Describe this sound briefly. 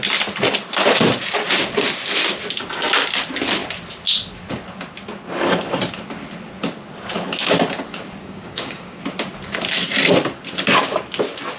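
Irregular knocks, clinks and scrapes of stainless exhaust pipe sections and clamps being handled and fitted together.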